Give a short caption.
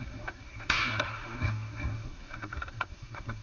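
Handling noise from a camera mounted on a shotgun as the gun is raised and held.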